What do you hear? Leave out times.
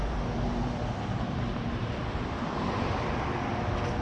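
Street traffic: cars passing one after another, their sound swelling and fading several times over a steady low hum.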